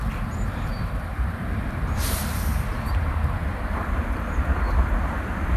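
Steady low outdoor rumble, with a brief hiss about two seconds in.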